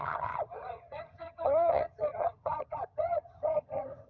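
A person's voice, high-pitched, in short rising-and-falling bursts without clear words.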